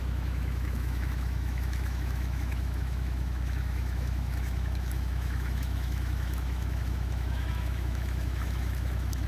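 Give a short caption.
Off-road 4x4 engine revving.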